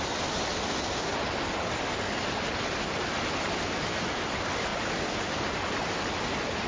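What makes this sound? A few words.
river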